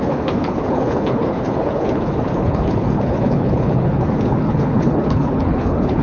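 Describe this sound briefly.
Wood fire burning in a fireplace: a steady low rumble of flames, with scattered small crackles and pops from the burning logs.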